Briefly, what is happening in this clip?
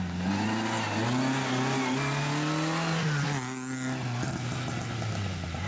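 Classic rally car engine revving hard on a wet stage, its pitch climbing in steps and dropping back with each gear change.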